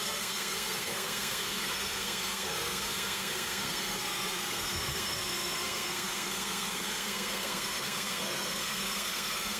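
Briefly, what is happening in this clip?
Steady hiss of steam from a live steam locomotive, the 1917 Baldwin 2-8-2 Mikado, as it moves slowly past.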